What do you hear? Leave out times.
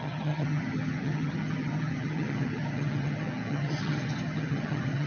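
Long beans stir-frying in a stainless steel wok, sizzling steadily, with a metal spatula clinking and scraping against the pan a few times. A steady low hum runs underneath.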